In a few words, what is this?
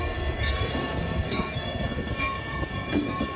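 crossing bell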